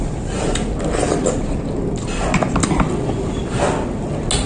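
Close-up eating sounds: wet chewing and mouth smacks on mango, and fingers tearing the peel off an orange. A few small sharp clicks, the sharpest near the end.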